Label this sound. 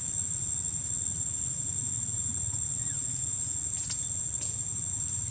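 whine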